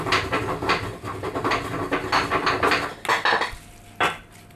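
A plastic slotted spoon stirring a wet ground beef and chopped vegetable filling, scraping and knocking against a glass mixing bowl in quick repeated strokes. The stirring stops about three and a half seconds in, with one more knock shortly after.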